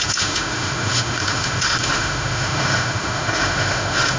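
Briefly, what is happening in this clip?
Irregular light ticks and taps inside a stationary car's cabin, some sharper than others, over a faint low steady hum.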